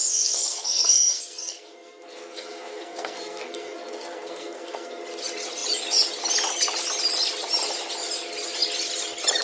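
Sneakers squeaking on a hardwood gym floor: short high chirps in the first second or so and again in the second half, over a steady hum.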